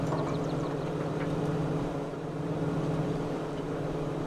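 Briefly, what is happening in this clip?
Semi truck's diesel engine idling steadily, with a few short knocks over it.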